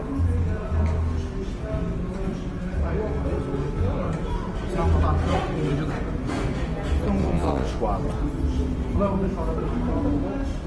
Porto, R. de São Bento da Vitória - street ambience
street ambience before noon
Oporto, Portugal, 12 October 2010, 11:45